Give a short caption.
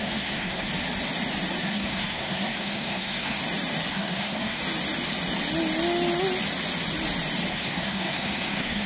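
Stream water rushing over rocks in small rapids: a steady, even hiss of flowing water.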